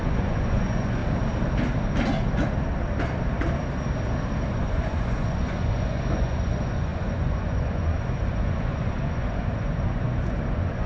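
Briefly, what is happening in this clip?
A high-speed jetfoil under way at low speed: a steady roar from its gas turbines and water jets, with a thin high whine held throughout.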